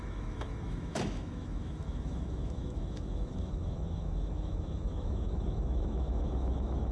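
A vehicle door slams shut once about a second in, over a steady low rumble that grows louder in the second half.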